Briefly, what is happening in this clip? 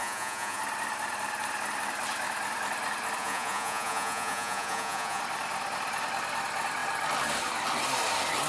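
Yamaha R6's inline-four engine idling steadily.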